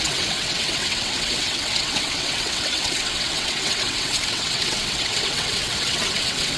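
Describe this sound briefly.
Steady trickle of running water as peeled cassava roots are washed.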